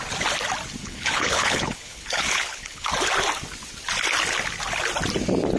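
Someone wading into shallow river water, the water sloshing and splashing in surges about once a second.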